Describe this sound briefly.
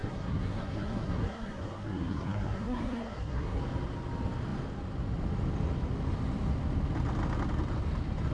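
Motorcycle engines running steadily at low speed, a dense low rumble whose pitch shifts as the throttle changes.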